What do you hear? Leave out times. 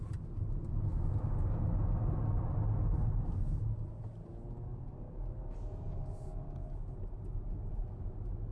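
Inside the cabin of a 2015 Hyundai Sonata being driven on a racetrack.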